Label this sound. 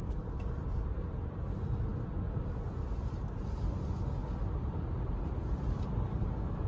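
car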